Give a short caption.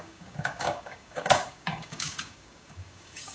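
Plastic containers and dishes knocking and clattering at a kitchen sink.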